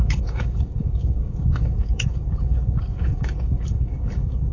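A person chewing a forkful of loaded fries close to the microphone, with scattered short wet mouth clicks and smacks. A steady low hum sits underneath.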